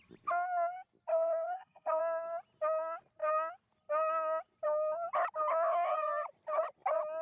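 Beagles baying on a rabbit's scent: a run of short, clear-pitched bays, one or two a second, starting just after the start. Two-thirds of the way in, a second voice overlaps.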